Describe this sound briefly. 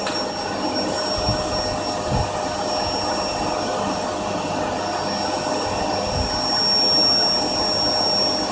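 Vacuum cleaner running steadily with a constant whine, suctioning through its hose to the saw's dust hood. A few light clicks and knocks of a hardboard panel being handled.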